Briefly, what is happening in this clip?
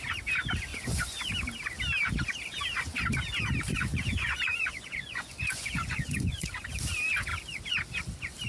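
A flock of three-week-old Cornish Cross broiler chicks peeping continuously, many short, high, falling chirps overlapping. Irregular low thumps and rustling close by come from hands picking basil stems.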